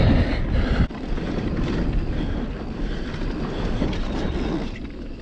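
Mountain bike riding down a dirt forest trail: steady rolling noise of the tyres on the ground, with a heavy thump near the end.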